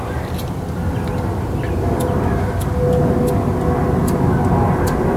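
Thumbwheel lighter being flicked over and over, faint sharp clicks roughly every half second, without catching a flame. A steady low rumble runs underneath.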